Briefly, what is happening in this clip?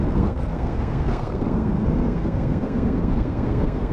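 Motorcycle on the move: wind rushing over the microphone, with the engine's drone underneath, steady throughout.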